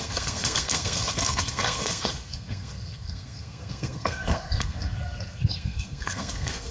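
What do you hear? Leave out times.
Dry palm fronds crackling and snapping as they are pulled apart and stripped by hand, with sharp strokes throughout.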